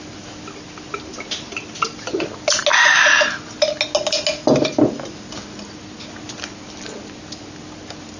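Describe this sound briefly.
A canned drink being poured into a glass mason-jar mug.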